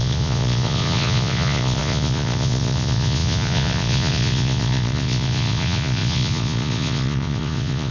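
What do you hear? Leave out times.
Diesel locomotives of a BNSF freight train working past: a loud, steady, deep engine drone with a few sharp clanks from the wheels and cars.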